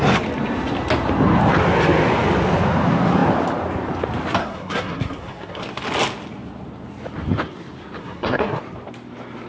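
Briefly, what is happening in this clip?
Sharp clicks and knocks from a handheld phone being moved.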